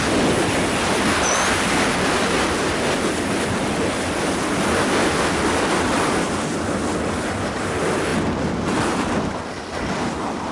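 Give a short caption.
Wind rushing hard over the microphone of a skier's camera during a fast downhill run, mixed with the hiss of skis sliding on packed snow.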